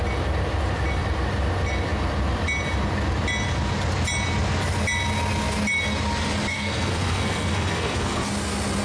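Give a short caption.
Diesel freight locomotives: a Canadian Pacific GE AC4400CW idles close by with a steady heavy rumble while a freight train approaches and passes.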